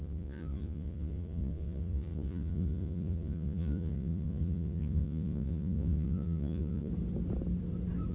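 Steady low rumble of a moving vehicle heard from inside, with a steady hum that comes in about three seconds in.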